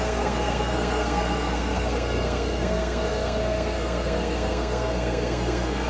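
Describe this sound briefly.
Kellenberger Kel-Varia UR 175 x 1000 CNC universal cylindrical grinder running through a plunge-grind cycle, its grinding wheel spindle turning and its coolant pump motor on with no coolant: a steady machine hum with a faint held whine.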